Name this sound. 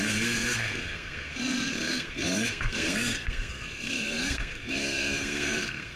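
dirt bike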